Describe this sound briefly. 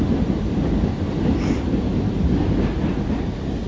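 R179 subway train running, heard from inside the car.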